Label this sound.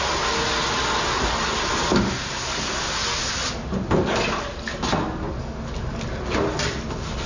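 water spray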